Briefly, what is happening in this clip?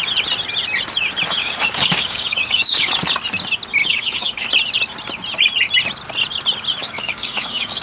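A brooder full of young chicks of mixed breeds, Silkies, Isa Browns and bantams among them, peeping continuously in many overlapping short, high chirps, with a few soft knocks in between.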